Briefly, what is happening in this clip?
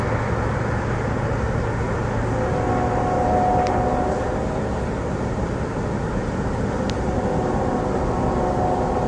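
Freight train rolling away down the track.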